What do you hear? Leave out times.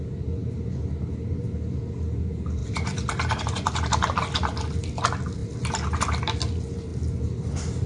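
Paintbrush being swished and tapped in a water jar.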